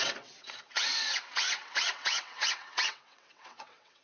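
DeWalt DCD780M2 18V cordless drill/driver with a socket bit running on hex-head bolts in a wooden block. The motor runs in bursts: one longer run about a second in, then a quick series of short trigger pulses.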